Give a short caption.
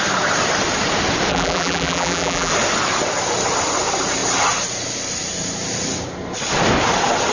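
Hypertherm Powermax85 plasma cutter on a CNC table, arc cutting through steel plate with a steady hiss.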